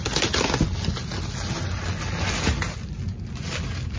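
Clear plastic bag crinkling and rustling as it is pulled off a drill, with a few sharp crackles about half a second in.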